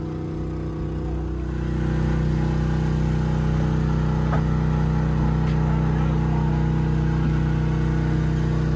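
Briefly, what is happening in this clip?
Yanmar 4JH-45 four-cylinder marine diesel engine running steadily.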